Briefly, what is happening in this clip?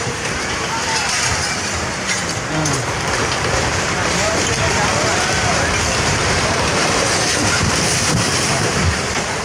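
A concrete building collapsing into a flooded river: a loud, continuous rush of churning water and crumbling debris, with a crowd of onlookers shouting.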